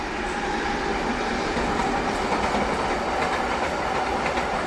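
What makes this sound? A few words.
freight train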